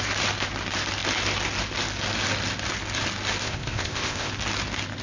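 Clear plastic bag crinkling continuously as it is handled and pulled open by hand, with a louder crackle near the end.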